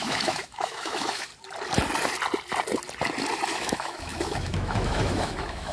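Water splashing and sloshing as a person wades through shallow, shin-deep pond water, in irregular steps. A low rumble joins in past the middle.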